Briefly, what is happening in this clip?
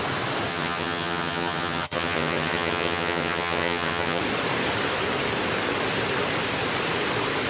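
Steady rushing of a small forest stream flowing over rocks.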